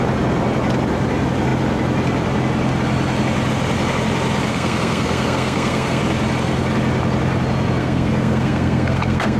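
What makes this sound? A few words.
machine hum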